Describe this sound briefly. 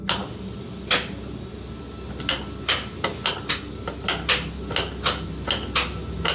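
Wall light switch flicked on and off over and over: two single clicks.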